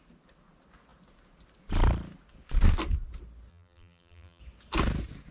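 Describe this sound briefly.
Wild birds calling.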